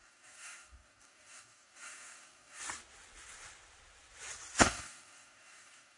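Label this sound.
knock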